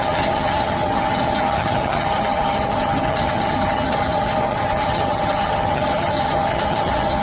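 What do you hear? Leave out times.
Refrigeration vacuum pump running steadily with an even hum, evacuating a refrigerator's sealed system before gas charging.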